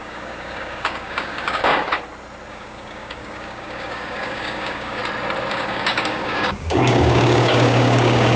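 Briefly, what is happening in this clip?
A test rig's motor runs under load, pulling against a Cascade Toboggan Model 200 rescue toboggan. Its shell and frame crackle and creak continually as they deform.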